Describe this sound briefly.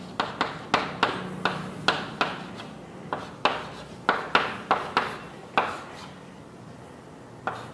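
Writing on a board.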